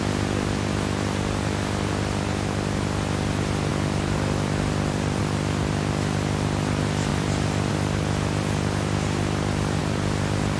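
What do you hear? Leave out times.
Steady hiss with a low electrical hum and buzz, the noise of a blank audio track on old videotape.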